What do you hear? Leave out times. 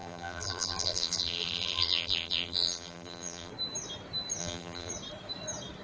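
Songbird singing.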